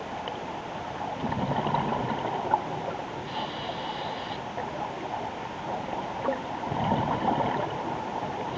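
Scuba diver breathing through a regulator, heard underwater over a steady hiss: a short hissing inhale about three and a half seconds in, and bubbling exhales about one and six and a half seconds in.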